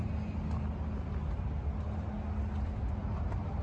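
An engine idling steadily, a low, even hum.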